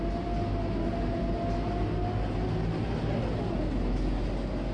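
Scania K230UB single-deck bus under way, heard from inside the passenger saloon: a steady low engine drone with a high whine that rises slightly, then fades about three seconds in.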